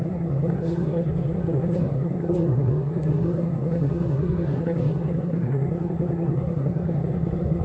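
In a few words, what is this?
hum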